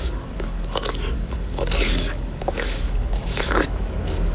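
A person biting into and chewing a large oyster topped with chili sauce: close-up eating mouth sounds, irregular short clicks and smacks, the sharpest a little before the end.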